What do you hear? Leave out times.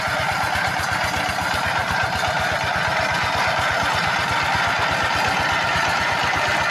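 A 14 hp single-cylinder diesel power tiller running steadily under load, with an even, fast firing beat, as it tills a rice paddy.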